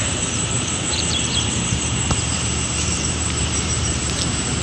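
Steady high-pitched drone of insects over a low, even rumble of outdoor background noise, with a few faint short chirps.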